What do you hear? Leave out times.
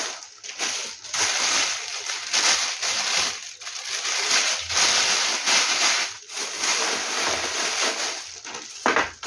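Thin plastic snack wrappers and bags crinkling and crackling as they are handled and sorted, an irregular, continuous rustle with frequent sharp crackles.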